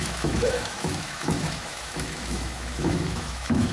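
Red kidney beans and minced meat sizzling in a frying pan while a wooden spatula stirs them, knocking and scraping against the pan several times.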